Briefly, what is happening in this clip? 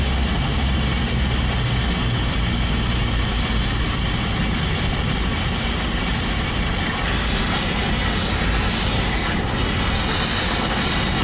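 Oxy-fuel cutting torch flame hissing steadily against a steel control arm.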